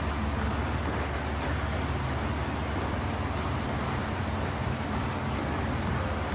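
Steady rumbling background noise in a large gym. Faint knocks about twice a second come from a basketball being dribbled on the court, with a few short high squeaks.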